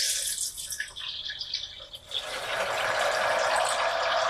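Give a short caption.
Water poured from a pitcher into a blender jar of soaked soybeans, in two stretches.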